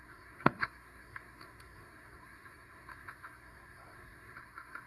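A sharp knock about two-thirds of a second in, then a second just after it, followed by scattered fainter clicks and pops, with a quick cluster of four or five near the end.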